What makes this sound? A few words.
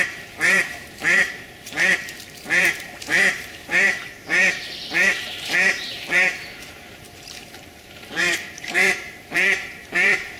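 duck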